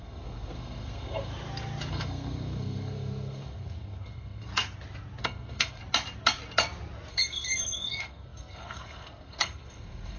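A string of sharp clicks and knocks from hard objects being handled, several in quick succession about halfway through, then a brief jangling rattle and one last click near the end.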